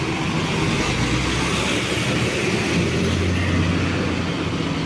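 A large bus's diesel engine running as the bus drives slowly past and away, its low drone swelling in the middle and easing off near the end.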